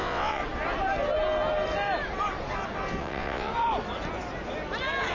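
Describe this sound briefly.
Scattered shouts and calls from players and coaches on a soccer pitch, over the chatter of a small stadium crowd.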